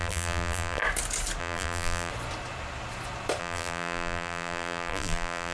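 A few sharp light clicks and taps, spaced a second or two apart, as thick trading cards are handled and set down on a table.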